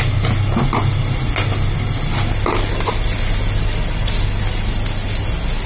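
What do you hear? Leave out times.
Hands kneading bread dough in a plastic basin: quiet squishing with a few short knocks.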